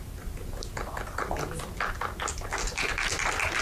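Audience clapping: a few scattered claps at first, building into denser, louder applause over the last second or two.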